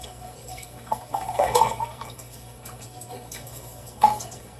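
Orange juice poured into a glass measuring cup: a faint, brief trickle and splash about a second in, followed by a couple of light clicks.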